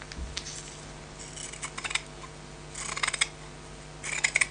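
Kevlar shears cutting through woven carbon/Kevlar fabric: three snipping cuts, each about half a second long, about a second and a half apart.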